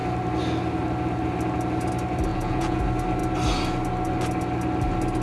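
Steady machine hum made of several fixed tones, with a couple of brief soft rustles over it.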